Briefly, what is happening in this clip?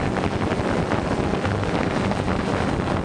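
Multirotor drone's electric motors and propellers running steadily in flight, with wind noise buffeting the onboard microphone.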